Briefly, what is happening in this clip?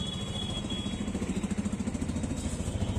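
Small vehicle engine idling close by with a rapid, even putter, over street traffic noise.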